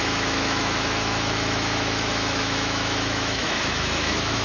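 A small engine running steadily at idle, its note changing about three and a half seconds in.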